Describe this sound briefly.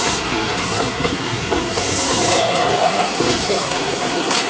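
Keihan 9000 series electric train pulling into a station and braking, wheel and rail noise under a whine of several tones that glide slowly down in pitch as it slows.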